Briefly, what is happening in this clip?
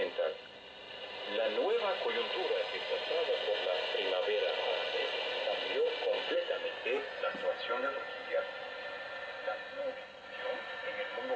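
Speech from a distant AM broadcast station received on a home-built shortwave receiver with its IF filter in the broad position. The audio is thin, cut off at the low and high ends, with steady whistle tones running under the voice.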